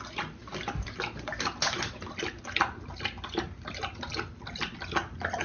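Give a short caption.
Dog lapping water from a bowl.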